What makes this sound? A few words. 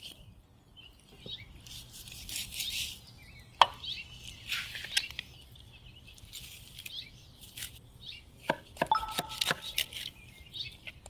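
knife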